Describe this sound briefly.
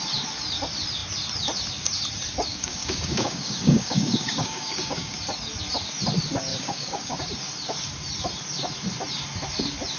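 Many small birds chirping nonstop in a dense chorus of quick, high, downward chirps, with a few soft low knocks and two sharp clicks.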